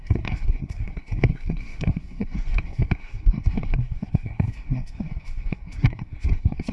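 Rapid, irregular knocks and rustling handling noise from a camera being carried while someone runs, with the thud of footfalls.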